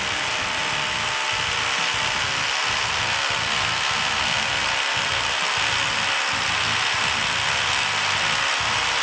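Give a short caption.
Rotary hammers hammer-drilling into a concrete ceiling beam.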